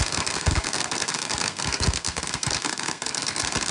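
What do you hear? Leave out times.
Ground fountain firework spraying sparks: a loud, steady hiss packed with rapid crackling.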